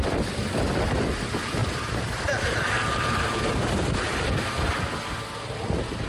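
Hospital helicopter lifting off and climbing away overhead: a rough rotor and engine din mixed with heavy wind noise on the microphone, easing off a little over the last few seconds.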